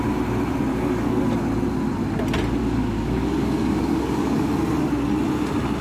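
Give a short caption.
Hidromek 102B backhoe loader's diesel engine running steadily at high revs under load as the front bucket is pushed into a pile of soil.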